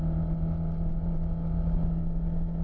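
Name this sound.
car engine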